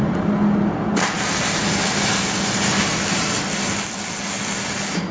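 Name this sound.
arc welder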